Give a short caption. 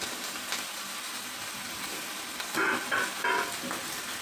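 Chopped mini cucumbers sizzling in a pan of hot olive oil with onion and garlic: a steady frying hiss. Now and then a short knock or scrape from the spatula against the pan.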